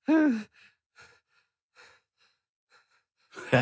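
A short sigh with a falling pitch about half a second in. Near the end, a man bursts into loud laughter in quick, rhythmic pulses.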